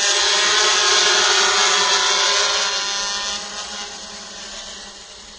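Hexacopter drone's electric motors and propellers buzzing overhead as it climbs away. The steady buzz is loud for about three seconds, then fades steadily as the drone gains height.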